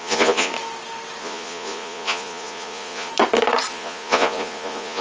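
Small steel engine parts, the cam caps and lifters from a 12-valve VR6 cylinder head, clinking against each other as they are handled and set into a cardboard box. The clinks come in short clusters, the loudest about half a second in and about three and a half seconds in.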